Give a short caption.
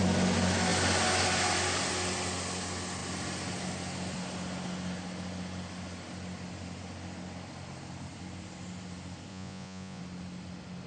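Class 165 diesel multiple unit pulling away from a station stop.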